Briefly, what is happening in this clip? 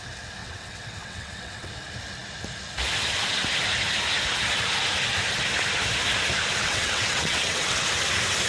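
LMS 4F 0-6-0 steam locomotive No. 43924 approaching with a train.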